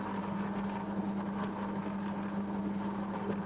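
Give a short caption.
Electric dough mixer running, its hook churning flour and liquid in the steel bowl.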